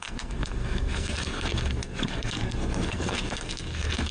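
Small clear plastic bags crinkling and crackling as they are handled and pulled apart, a run of short irregular crackles.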